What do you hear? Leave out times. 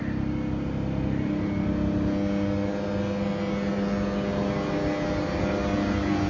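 Czech Railways class 362 electric locomotive moving slowly past, its traction equipment and blowers giving a steady hum of several held tones over a low rumble, growing louder as it comes near.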